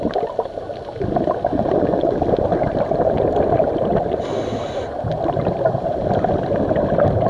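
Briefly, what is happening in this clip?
Water sloshing and gurgling, muffled.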